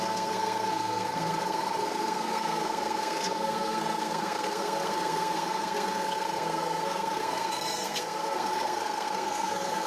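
GreatCity MT6300 noodle-making machine running steadily as dough is fed through its roller pairs: a constant motor hum with a steady high whine over it, and a faint click now and then.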